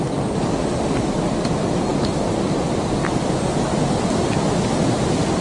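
Wind buffeting the microphone: a steady, rumbling rush with a few faint ticks.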